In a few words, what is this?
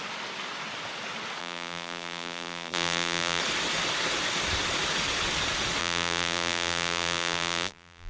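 waterfall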